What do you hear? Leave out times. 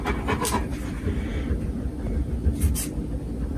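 A dog panting, with scattered soft clicks and rustles.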